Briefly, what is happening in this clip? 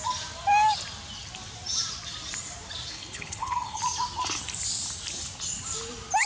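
A young long-tailed macaque screaming.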